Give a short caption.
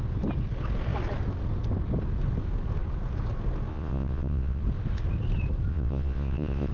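Wind buffeting the microphone of a camera moving along on a bicycle.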